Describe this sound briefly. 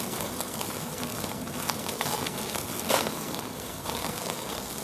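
Steak sizzling and the charcoal fire crackling on a small tabletop grill, as fat dripping from the meat flares up in the flames.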